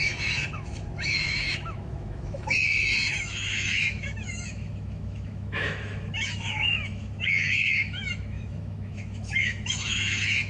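A young girl screaming and crying, in repeated shrill, wavering bursts a second or so long.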